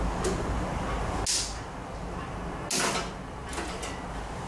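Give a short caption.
Side cutters snipping the shipping zip ties off a laser cutter's X-axis gantry: a few sharp snaps.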